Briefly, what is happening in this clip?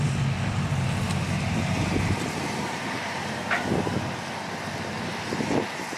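Hitachi EX200 excavator's diesel engine running steadily as the bucket digs in the river.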